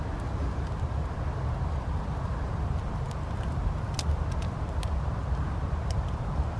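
Small stick fire crackling, with scattered sharp pops at irregular intervals, over a steady low rumble of light breeze on the microphone.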